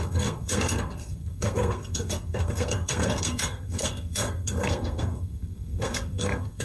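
Metal lower air door of a solid-fuel heating boiler worked by hand, scraping and clanking irregularly as it is closed down to cut the air draught to the fire. A steady low hum runs underneath.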